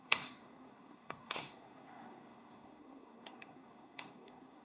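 Small, sharp metal clicks, about six of them with the loudest about one and a half seconds in, as the retaining clips are worked off a euro lock cylinder with a tool.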